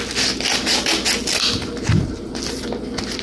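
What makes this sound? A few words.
scissors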